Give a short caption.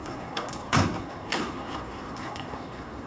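Irregular clicks, taps and knocks of hands handling the parts of an opened flat-panel TV: the sheet-metal chassis, circuit boards and a ribbon-cable connector.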